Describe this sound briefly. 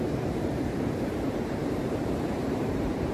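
Steady wash of sea surf breaking on a sandy beach, mixed with wind rumbling on the microphone.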